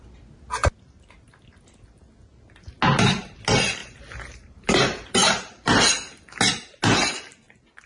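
Metal spoon scraping and knocking against a stainless steel frying pan as penne in zucchini cream is stirred and tossed. A couple of light clicks come first, then seven strokes in quick succession, roughly every half second.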